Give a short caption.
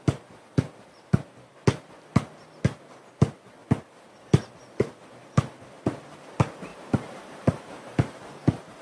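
Adidas Tango 12 football being juggled.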